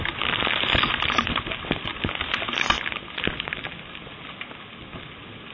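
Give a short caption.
Storm rain coming down hard, with many sharp taps of drops or debris striking close to the microphone, heard through a home security camera's thin, muffled audio.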